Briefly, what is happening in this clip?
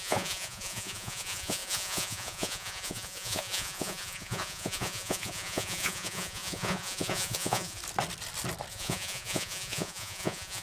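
A hand in a plastic glove squeezing and turning raw chicken pieces coated in flour and beaten egg in a large metal bowl: a continuous, irregular run of wet squishes and crackles, with the plastic glove crinkling.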